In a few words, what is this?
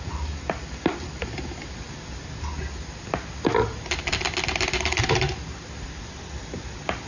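plastic bottle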